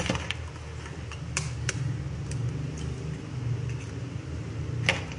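Eggs being tapped and cracked against the rim of a ceramic bowl: a handful of sharp taps and cracks, the loudest near the end, over a steady low hum.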